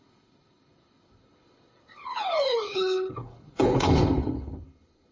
Soundscapes > Indoors
Creaking wooden door v09
Creaking wooden room door closes
Door, Room, Wooden